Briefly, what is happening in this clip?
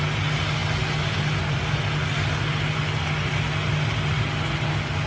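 Tomato slices, onion and garlic sizzling in hot oil in a frying pan, a steady hiss over a constant low hum.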